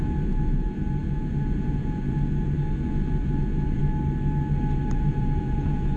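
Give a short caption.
Cabin noise inside a Boeing 787 Dreamliner taxiing on the ground: a steady, loud low rumble of the moving airliner with a steady engine whine over it.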